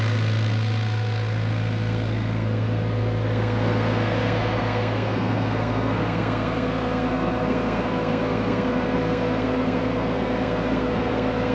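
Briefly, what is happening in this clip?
Hyundai HX85A excavator's diesel engine running at a steady speed with a constant hum.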